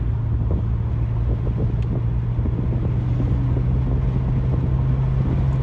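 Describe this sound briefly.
A 1998 Corvette's 5.7-litre V8 drones steadily at cruising speed, heard from inside the car with road and wind noise.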